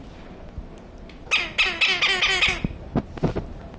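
Cuban Amazon parrot giving a rapid run of about seven harsh squawks in just over a second, then a few sharp clicks.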